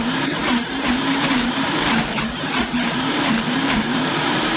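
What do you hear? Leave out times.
Vitamix blender motor running at high speed, blending pineapple rinds, orange peels and fruit cores into a thick sludge; its pitch wavers as chunks load the blades and a tamper pushes them down.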